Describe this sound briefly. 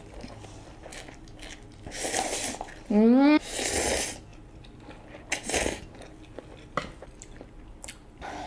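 Close-miked mukbang eating sounds.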